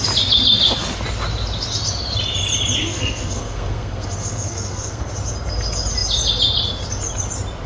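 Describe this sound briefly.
Wild birds chirping and twittering over a steady low background hum.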